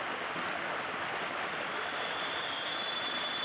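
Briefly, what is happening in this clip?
Small jungle stream flowing, with a low cascade splashing steadily over a rock ledge.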